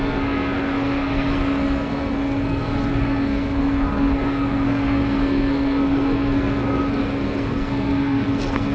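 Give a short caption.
Boeing 777-200's twin turbofan engines running at taxi power.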